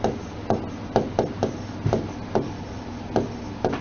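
A pen writing by hand on a white writing board: short, irregular taps and scratches of the pen strokes, several a second.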